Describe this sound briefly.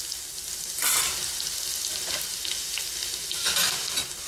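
A tadka of dried red chillies, chopped garlic, sliced ginger and cumin seeds sizzling in hot oil in a steel pan.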